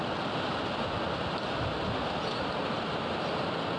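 Heavy rain and strong wind of an arriving typhoon: a steady, even rush of noise.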